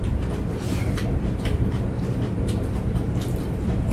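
Eating sounds of people eating by hand from glass plates: scattered small clicks and taps, over a steady low hum.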